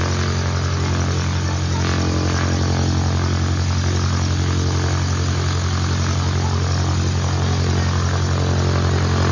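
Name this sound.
airplane engine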